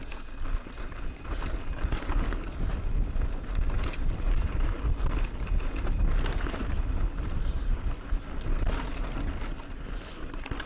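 Wind buffeting the microphone of a handlebar-mounted action camera on a moving mountain bike, with the knobby tyres and frame rattling and crunching over a loose, stony trail.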